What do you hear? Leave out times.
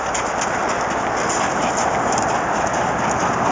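Hoofbeats of a ridden Rocky Mountain Horse mare on dirt and gravel, a run of light clicking strikes.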